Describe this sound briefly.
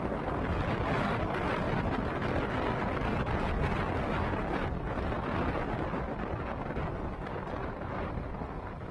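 Wind rushing over an action camera's built-in microphone on a moving motorcycle, with engine and road noise beneath.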